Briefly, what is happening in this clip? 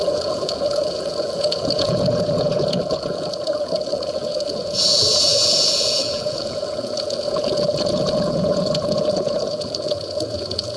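Scuba diver breathing through a regulator underwater.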